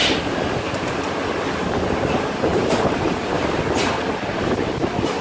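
Factory machinery on a filter-element assembly line running with a steady mechanical din, with two short sharp hisses of air, one just after the start and one about three and a half seconds in.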